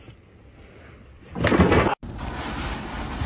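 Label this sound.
noise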